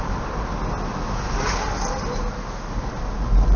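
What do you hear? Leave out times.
Car cabin noise while driving: a steady low rumble of engine and road.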